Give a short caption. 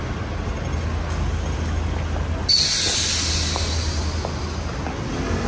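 Road traffic on a busy city street: a steady low engine rumble.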